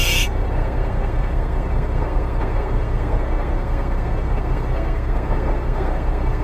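Steady low rumble of a heavy vehicle running. A high buzzing tone over it cuts off about half a second in.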